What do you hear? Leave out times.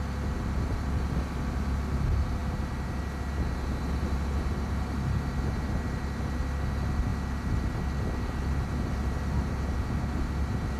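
Taxi boat under way: its engine runs steadily with the rush of water and wind, a loud, unchanging low rumble.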